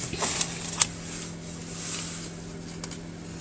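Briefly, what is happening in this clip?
Soft rustling of leaves and flower stems being handled, with a few light clicks.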